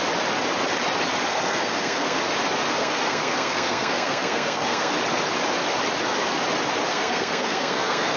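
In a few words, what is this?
river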